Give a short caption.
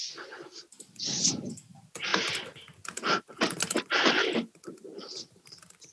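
Irregular bursts of crunching and rattling as a ground corn and protein pellet feed mix is shaken out of a bucket into a wooden cattle feeder.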